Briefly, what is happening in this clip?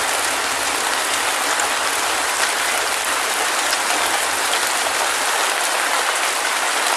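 Steady rain falling: an even hiss with scattered sharper drop ticks and no thunder.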